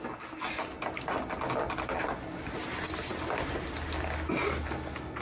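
Scattered light taps and clicks of gingerbread house pieces and their plastic packaging being handled on a table, with one sharper click about four and a half seconds in.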